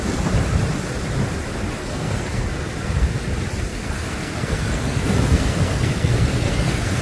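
Sea waves washing onto a rocky shore, with wind gusting on the microphone as a low rumble.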